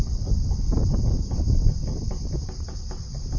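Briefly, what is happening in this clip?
A chorus of insects keeps up a steady high-pitched drone. Under it, a low uneven rumble of wind buffets the microphone.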